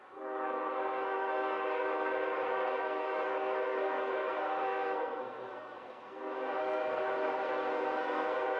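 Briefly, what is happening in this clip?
CSX diesel freight locomotive's multi-chime air horn blowing the grade-crossing signal: long, long, short, long, a steady chord of several notes.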